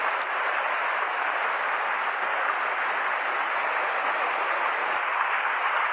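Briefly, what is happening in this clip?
Mountain stream running over boulders and riffles, a steady wash of water noise.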